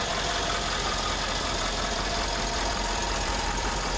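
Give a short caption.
Twin-turbo 5.5-litre V8 of a 2012 Mercedes-Benz E63 AMG idling steadily, heard from outside the car.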